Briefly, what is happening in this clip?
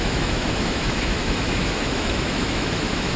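Steady wind rumble and hiss on the camera microphone, even throughout, with no distinct events.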